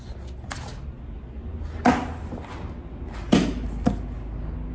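A thick paperback book being handled: two loud sharp knocks about a second and a half apart, then a softer one, over light rustling of the book and its pages.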